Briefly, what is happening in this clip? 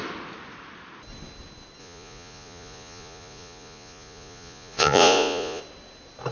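A series of quiet shots from an Air Arms S510 .177 PCP air rifle, each a sharp crack.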